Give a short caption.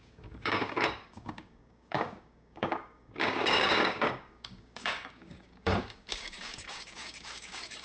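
Bottles and spice jars knocking and clinking as they are picked up and set down on a ceramic-tiled counter.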